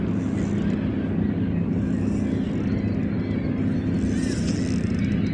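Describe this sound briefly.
A boat motor running with a steady low hum.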